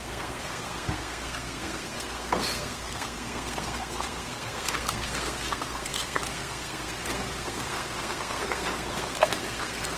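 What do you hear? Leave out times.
Running tap water splashing into a stainless steel sink as halved napa cabbages are washed by hand, the leaves rubbed and swished in the water.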